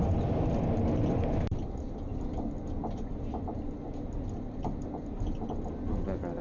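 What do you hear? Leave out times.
Cabin noise of a Hino RK-chassis coach under way: steady, loud engine and road rumble.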